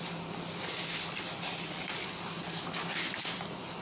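Pages of a thick screw-post-bound book being turned by hand: soft paper rustling with a few light ticks, over a steady low hum.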